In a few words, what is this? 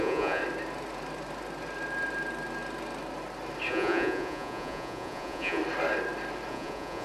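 voice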